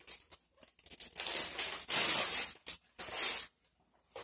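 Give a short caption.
Gift wrapping paper being torn open by hand: irregular rips and crinkles with short pauses between them.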